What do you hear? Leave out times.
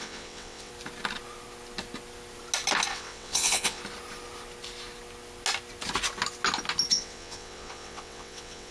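Metal carburetor parts and screwdrivers being handled and set down on a workbench: scattered clicks, clinks and taps, a few louder than the rest, over a faint steady hum.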